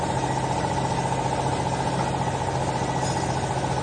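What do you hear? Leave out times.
Vertical hydraulic baler's electric motor and hydraulic pump running through a pressing stroke on a bale of used clothing, as a steady hum.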